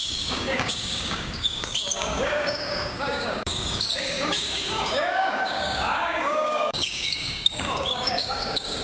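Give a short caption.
Live basketball game sound in a gym. The ball bounces on the hardwood and sneakers squeak.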